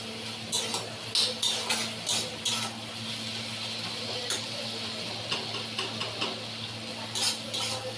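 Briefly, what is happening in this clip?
Spatula scraping and clicking against a kadai as taro leaves and stems are stirred, in irregular bursts of clicks.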